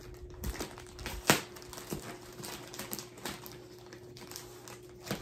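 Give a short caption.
A large plastic shipping bag being handled and opened, crinkling and rustling in irregular crackles.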